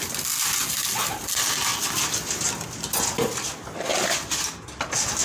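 Blue plastic pigeon grit feeders being handled and set down on a concrete floor: light plastic rattling with a few sharp clicks and knocks, about three in all.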